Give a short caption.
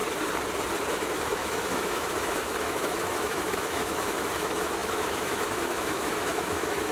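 Steady rush of a small waterfall pouring onto rocks into a pool.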